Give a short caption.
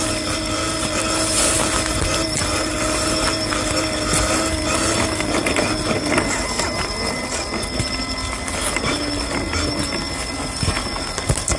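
WPL C54 RC crawler's small brushed 180 motor and stock gearbox whining as it drives.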